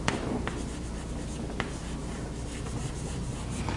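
Chalk writing on a chalkboard: faint scratching of the chalk with a few sharp taps as it strikes the board, over a steady low hum.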